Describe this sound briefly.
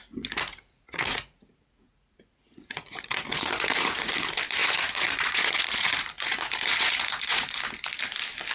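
Clear plastic cookie wrapper crinkling as it is handled, in two long, loud stretches.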